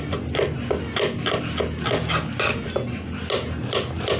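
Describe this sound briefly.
Knife slicing shallots on a wooden cutting board.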